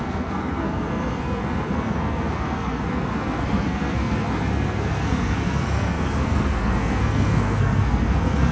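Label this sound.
road traffic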